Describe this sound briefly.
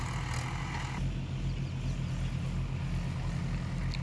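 Diesel engine of earthmoving machinery running steadily with an even, low chugging pulse.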